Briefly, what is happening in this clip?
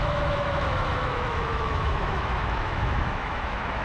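Whine of a Sur Ron Light Bee electric dirt bike's drive under way.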